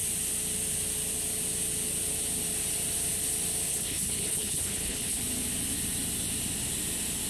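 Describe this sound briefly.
Melt-blown nonwoven fabric production machinery and slitting-rewinding machine running continuously: a steady hiss with a low hum underneath.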